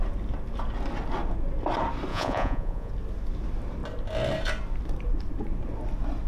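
Metal utensils scraping and rubbing against a steel roasting pan as a whole roasted nutria is lifted out and set down on a wooden cutting board, in several short scrapes, with a sharp knock near the end.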